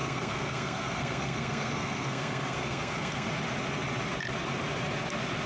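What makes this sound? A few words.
fume extractor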